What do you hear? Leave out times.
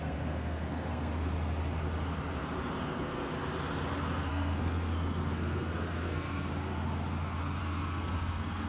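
Heavy haulage truck's diesel engine running, a steady low hum over road and traffic noise.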